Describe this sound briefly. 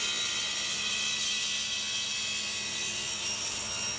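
Table saw ripping a wooden board, with a dust-collection vacuum drawing through the hose on the blade guard.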